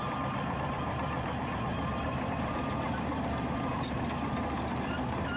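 Heavy diesel engines of earthmoving machines running steadily, with a few short high beeps of a reversing alarm.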